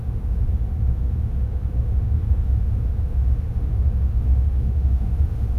Unnamed Road, Formazza VB, Italy - Hydroelectric Plant Air Conduit Drone
Drone coming from a man-made structure along the steep slope of the mountain, to help ventilation in underground conduits. Recorder sitting in thick grass, the rustling of wind in the grass can be heard, along with some voices coming from the trail below. Recorded with an Olympus LS-14